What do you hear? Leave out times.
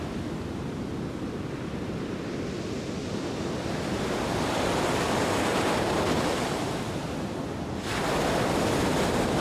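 Sea surf breaking and washing up a beach, about five waves swelling and ebbing.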